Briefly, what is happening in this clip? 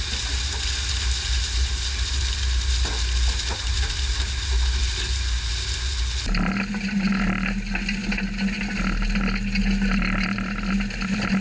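A manure tanker and no-till injector rig working through corn stubble: a steady mechanical drone with noisy crackling from the coulter blades cutting the stalks.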